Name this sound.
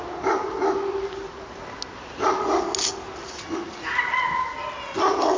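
animal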